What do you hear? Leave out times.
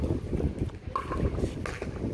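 Pickleball rally.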